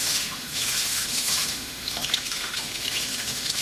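Kitchen faucet running into a stainless steel sink, with water splashing into a metal measuring cup held under the stream. The sound dips briefly twice, about half a second and two seconds in.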